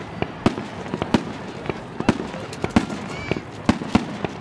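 Aerial fireworks going off: an irregular series of sharp bangs and pops, several a second.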